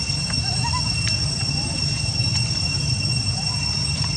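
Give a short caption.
Steady outdoor ambience: a continuous low rumble under a steady high insect buzz at two pitches, with a few faint short rising chirps scattered through.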